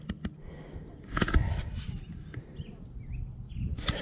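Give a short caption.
Mountain bike rolling down a rocky dirt trail: tyres crunching over dirt and loose stones, with clicks and rattles from the bike in uneven bursts.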